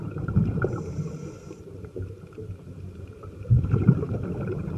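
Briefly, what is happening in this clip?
Scuba diver breathing through a regulator underwater.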